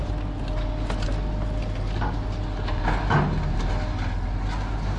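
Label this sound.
backup alarm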